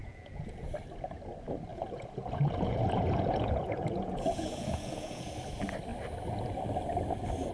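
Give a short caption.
Scuba diver breathing on a regulator, heard underwater through a camera housing.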